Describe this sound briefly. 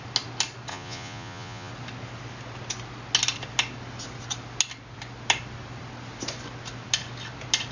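A wrench clicks and clinks sharply against the handlebar stem's side clamp bolts at irregular intervals as they are tightened. A steady low hum runs underneath.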